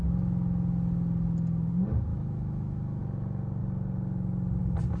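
Dodge Charger Scat Pack's 392 HEMI V8 with catless mid-pipes, heard from inside the cabin while driving: a loud, deep, steady exhaust drone. It swells at the start, breaks briefly about one and a half seconds in, then holds steady.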